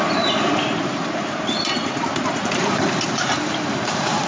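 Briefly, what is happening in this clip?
Steady hum and hiss of a busy street food stall, with scattered clicks and taps of a metal spatula cutting egg omelette sandwiches on foil-lined plates.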